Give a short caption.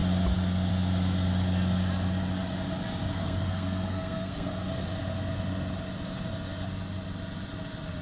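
Kubota DC70 rice combine harvester's diesel engine running steadily under load while cutting and threshing, a constant low hum.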